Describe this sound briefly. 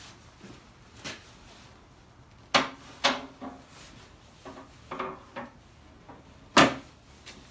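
A metal wear strip being handled and fitted against a painted snow plough blade: a handful of sharp metal knocks and clanks, some briefly ringing.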